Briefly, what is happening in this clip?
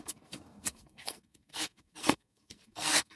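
Short, irregular bursts of scraping and rubbing on wood, about a dozen of them, as work goes on at the bottom rail of a pine stud frame.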